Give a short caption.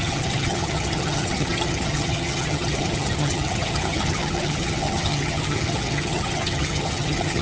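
Steady trickle of running water in a koi pond, with two short knocks.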